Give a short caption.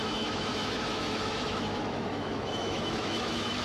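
Victorian Railways T class diesel-electric locomotives passing close by at the head of a grain train, engines running loud and steady.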